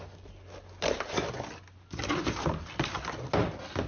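Tin snips cutting through corrugated cardboard, and the cardboard rustling and scraping as the cut-out piece is pulled free. The sounds come in irregular bursts, with a sharp click shortly before the end.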